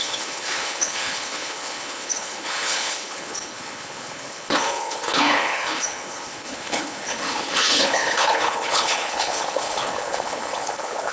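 Metal kitchenware sounds from a steel wok of rice soaking in water: a few soft scrapes and stirs of a metal spatula, then a stainless steel lid set down on the wok with two ringing clangs about four and a half seconds in, and a further rattling clatter a few seconds later.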